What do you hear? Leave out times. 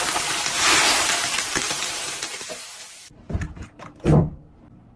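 Cooking sounds from a wok and steel tray: metal utensils clinking over frying and sizzling.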